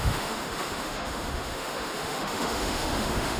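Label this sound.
ocean waves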